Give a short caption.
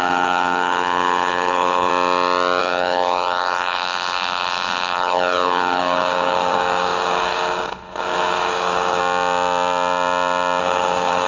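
Steady electrical buzz from a PWM circuit, a low tone at the pulse rate with many overtones.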